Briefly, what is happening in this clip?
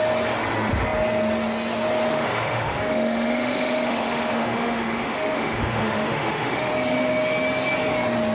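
Bagless upright vacuum cleaner running steadily on a thick area rug, its motor giving a constant whine over the rush of suction. The pitch of a lower hum wavers as it is pushed back and forth, with a few soft knocks along the way.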